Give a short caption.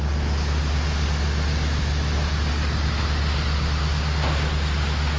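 Hose nozzle spraying a steady stream of water, a continuous hiss, over the constant low drone of a fire engine's pump engine running.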